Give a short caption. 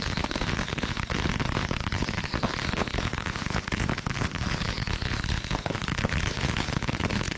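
Many consumer fireworks going off at once: a dense, continuous crackle of firecrackers, fountains and aerial bursts.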